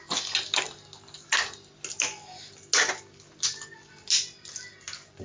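Soft, sticky bread dough being kneaded by hand in a glazed clay bowl: a run of short, wet slaps and squelches, about one every half second to a second, as the fist presses and folds the dough.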